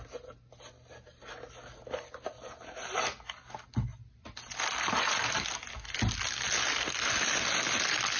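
Light clicks and knocks of a watch box and its plastic insert being handled, then from about halfway loud, continuous crinkling of the plastic wrapping as the watch is pulled out of its bag.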